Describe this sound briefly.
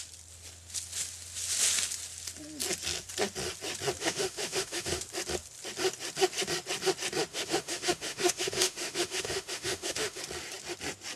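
Fiskars folding locking saw cutting through a thick old pine root in quick, steady back-and-forth strokes.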